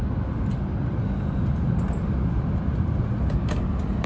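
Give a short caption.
E5-series Shinkansen running at speed, heard inside the passenger car: a steady low rumble.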